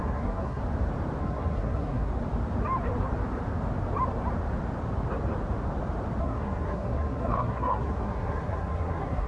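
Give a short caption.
A dog barking in the distance now and then, about six short barks, two of them close together, over a steady low background rumble.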